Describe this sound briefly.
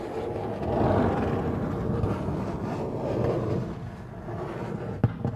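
Cardboard pizza box handled and opened close to the microphones.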